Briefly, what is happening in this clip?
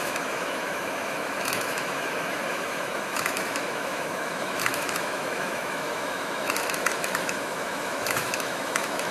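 Model multi-cylinder Stirling engine running at full speed.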